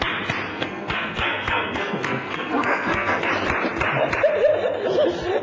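Hands clapping in a steady rhythm, about three or four claps a second, with laughter about four seconds in.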